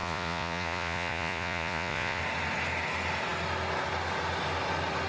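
Massey Ferguson 385 tractors' four-cylinder diesel engines running hard under heavy load while pulling a stuck, fully loaded sugarcane trolley. The engines make a steady, loud, low sound.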